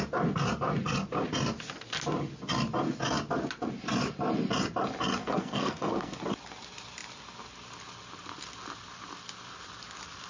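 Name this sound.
scissors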